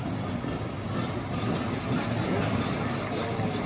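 Several motoball motorcycles idling together in a line, their engines running unevenly over one another, growing a little louder in the second half.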